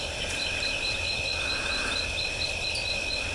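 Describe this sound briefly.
Night insects.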